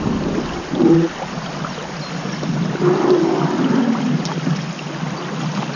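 Water gurgling and lapping around a boat drifting with a small river's current, with a few brief louder swells.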